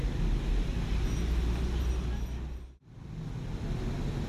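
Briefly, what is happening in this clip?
Road noise of a car on the move.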